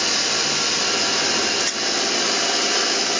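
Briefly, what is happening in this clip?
Electric motor spinning an abrasive grinding wheel: a steady whirring hiss.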